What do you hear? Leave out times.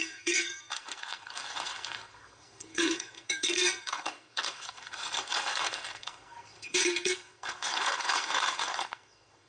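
Ice cubes dropped into an empty Sea to Summit 360° stainless steel vacuum-insulated jar, clattering and clinking against the metal walls and ringing briefly.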